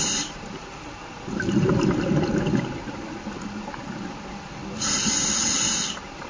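Scuba diver breathing through a regulator underwater. A hissing inhalation opens it, exhaled bubbles rumble and gurgle about one and a half seconds in, and a second inhalation hiss comes about four and a half seconds in.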